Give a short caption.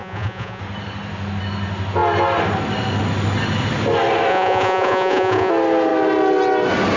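Norfolk Southern diesel freight locomotives sound their multi-note air horn.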